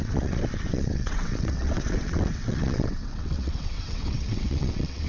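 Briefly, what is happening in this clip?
Wind buffeting a helmet-mounted action camera's microphone over the rumble and irregular rattling of a mountain bike ridden fast downhill over rough dirt singletrack.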